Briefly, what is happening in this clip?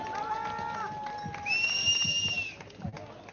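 Crowd applauding and cheering, with several overlapping long held whoops.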